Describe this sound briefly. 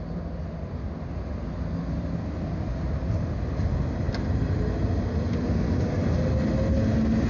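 115-series electric multiple unit pulling away from a station: its traction motors give a whine that climbs slowly in pitch as the train gathers speed, over the rumble of wheels on rails. The sound grows steadily louder as the cars pass close by.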